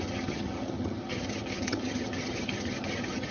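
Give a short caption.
Paintbrush working acrylic paint.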